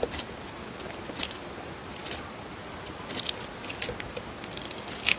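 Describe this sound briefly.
Eastern Hermann's tortoise biting and tearing at fresh chicory leaves: irregular crisp crunching and snapping clicks.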